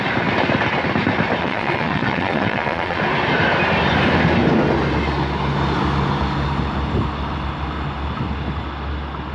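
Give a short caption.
A diesel-hauled express train passing at speed.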